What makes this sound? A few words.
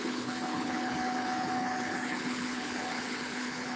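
air blower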